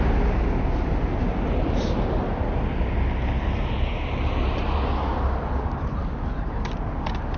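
Road traffic noise from cars on a city road, with one car passing about three and a half to four and a half seconds in. A few short clicks sound near the end.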